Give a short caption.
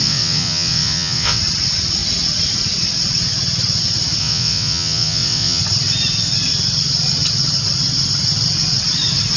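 Steady high-pitched drone of an insect chorus, with a low steady rumble underneath.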